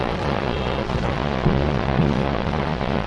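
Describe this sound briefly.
Ground fountain firework spraying sparks with a steady, dense hissing crackle. Scattered bangs from other fireworks go off in the neighbourhood.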